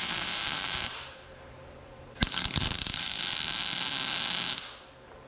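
MIG welder laying tack welds with argon/CO2 shielding gas: a steady arc crackle and hiss that stops about a second in, then a second tack that starts with a sharp crack at about two and a half seconds and runs to nearly five seconds. A low steady hum sits underneath.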